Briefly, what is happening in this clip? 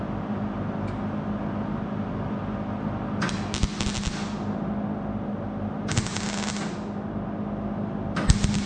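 Welder tacking an 18-gauge steel patch panel into a Triumph Spitfire's inner rear quarter structure.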